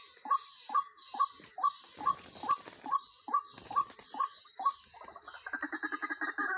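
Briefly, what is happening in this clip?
White-breasted waterhen (ruak-ruak) calls.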